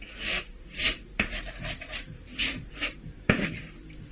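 Silicone spatula scraping brownie batter out of a mixing bowl into a lined baking tin: a series of short scrapes, about one every half second, with a single knock about three and a half seconds in.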